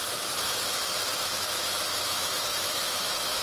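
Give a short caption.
Single-engine piston airplane heard from inside the cockpit on landing: the engine throttled back to low power, with a steady rush of airflow noise over a low engine drone.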